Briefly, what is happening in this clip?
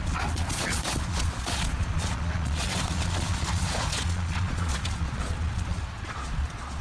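A Great Dane puppy bounding across grass: scattered thuds and footfalls from its paws, over a steady low rumble.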